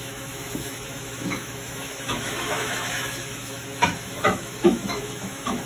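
Scattered light clicks and knocks of kitchen work over a faint steady hiss, which swells briefly about two and a half seconds in, from a pot of water heating toward the boil on the stove.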